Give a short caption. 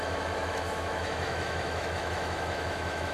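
Kansas City Southern diesel locomotives running at low speed, with a steady low engine throb and droning tones.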